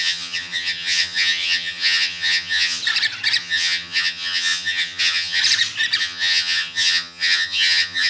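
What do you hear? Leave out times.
Cockatiels mating, giving a rapid, unbroken stream of short, high-pitched squawks and chirps.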